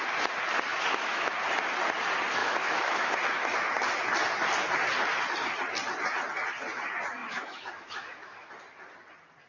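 Applause from a group of people clapping, steady at first and dying away over the last few seconds into silence.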